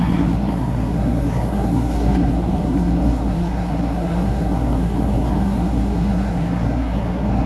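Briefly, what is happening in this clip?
Kobelco SK17SR mini excavator's diesel engine running steadily under hydraulic load while it digs and slews, its pitch shifting as the work changes.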